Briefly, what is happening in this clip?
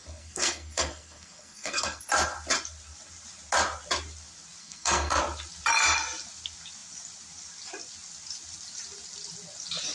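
A cooking spoon knocking and scraping against an aluminium kadhai while chopped spring onions are stirred in oil.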